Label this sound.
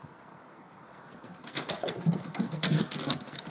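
dog footsteps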